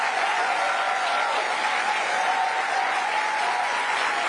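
A large crowd applauding steadily, with a few voices cheering over the clapping.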